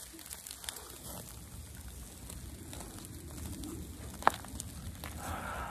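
A person eating quietly, with a single light clink of a fork against a pan about two-thirds of the way through and a breathy exhale in the cold near the end.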